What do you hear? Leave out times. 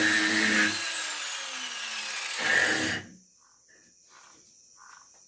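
Angle grinder with a sanding disc running against a wooden slab.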